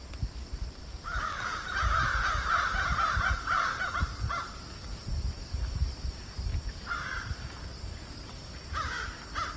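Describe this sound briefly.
Wild birds calling.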